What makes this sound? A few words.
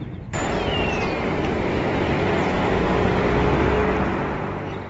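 chick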